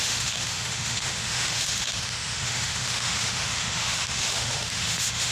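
Dry maize stalks and leaves crackling and crunching in irregular bursts as they are trampled and handled, over the steady low drone of a tractor engine running.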